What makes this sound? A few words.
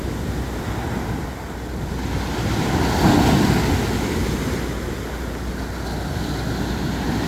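ocean waves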